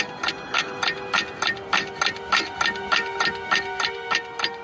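Clock ticking steadily, about three ticks a second, growing louder over the first couple of seconds, over a faint held tone.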